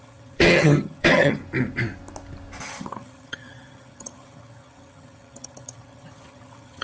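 A man coughing to clear his throat: two loud coughs about half a second in, roughly half a second apart, followed by a few faint short clicks.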